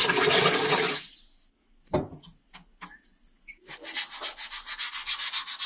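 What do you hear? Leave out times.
A small metal part being wet-sanded by hand on wet abrasive paper, with fast back-and-forth strokes in three long passes.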